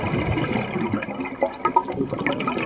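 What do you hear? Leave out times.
Scuba diver breathing through a regulator underwater.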